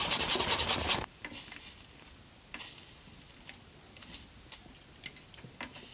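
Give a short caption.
Hand soldering of a connector's pins on a circuit board: repeated short hissing, crackling bursts as solder and flux melt, with small clicks and handling noises between them.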